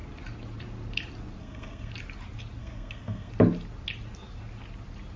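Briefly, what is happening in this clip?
Close-up eating of a cheeseburger.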